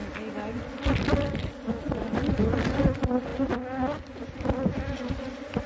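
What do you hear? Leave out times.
Loud, steady buzzing of a swarm of Africanized ("killer") honey bees, agitated and defensive as their hive in a metal pipe is torn open. A few knocks from the handling come through over the buzz.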